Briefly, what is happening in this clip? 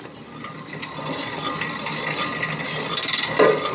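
Rear wheel of an e-bike with a hub motor spinning after being turned by hand: faint ticking from the hub and the disc brake rotor, which is just barely rubbing the brake pad.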